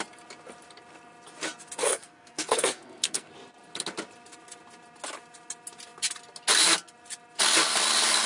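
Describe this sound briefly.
Metal clanks and rattles from handling an aluminium-fin, copper-tube air-conditioner coil.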